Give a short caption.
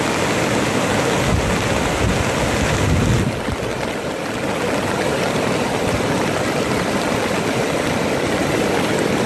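Steady rush of flowing floodwater.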